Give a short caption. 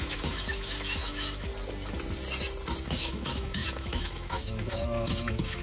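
Eggs sizzling in hot oil in a wok while a metal spoon stirs and scrambles them, scraping and clicking against the pan.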